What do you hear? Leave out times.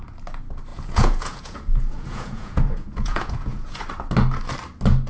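Plastic wrapping crinkling and tearing in short, irregular rustles and snaps as a sealed box of hockey cards is opened by hand.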